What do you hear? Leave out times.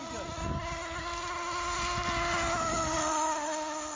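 CMB .45 glow-fuel nitro engine of an RC outrigger racing boat running at speed.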